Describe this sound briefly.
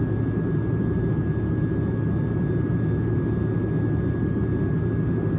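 Boeing 757-200 cabin noise in flight: a steady roar of the jet engines and rushing air, heard from a main-cabin window seat, with a thin steady whine riding above it.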